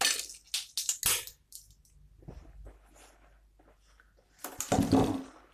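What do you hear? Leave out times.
Plastic push-button on an old circuit board being cracked and broken apart with pliers: a string of sharp clicks and snaps.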